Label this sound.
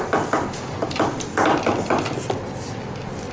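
plastic toy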